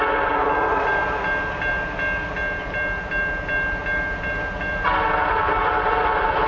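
Diesel freight locomotive horn sounding for the grade crossing as the train approaches, dropping away for about four seconds and blowing again near the end. Between the blasts a level-crossing warning bell is heard ringing about three strokes a second.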